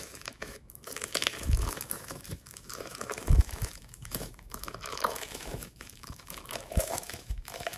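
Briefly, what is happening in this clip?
Green floam, slime packed with small foam beads, being squeezed and stretched by hand.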